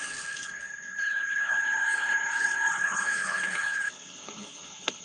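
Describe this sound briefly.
Outdoor chorus of insects droning steadily at a high pitch, with frogs calling in short repeated calls.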